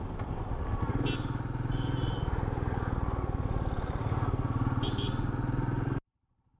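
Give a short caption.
Royal Enfield Meteor 350's single-cylinder engine running steadily under way, heard from the bike itself along with road noise.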